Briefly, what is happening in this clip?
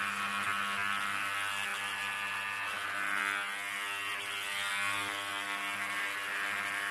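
Ultrasonic cleaner running: a steady electric buzz with a hiss over it that swells and fades a little.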